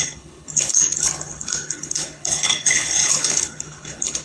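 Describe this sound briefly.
Light clicks and clatter of halved cashews, almonds and raisins being scattered by hand into a non-stick kadhai of sugar-topped vermicelli.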